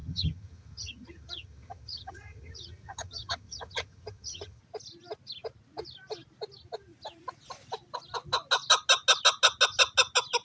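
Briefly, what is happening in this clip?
Chukar partridge calling.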